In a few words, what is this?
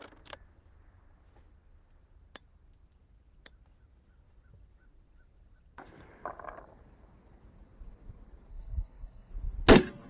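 rifle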